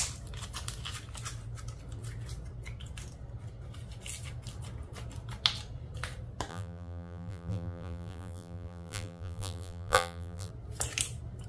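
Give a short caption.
Slime being worked by hand, with irregular sharp pops and clicks.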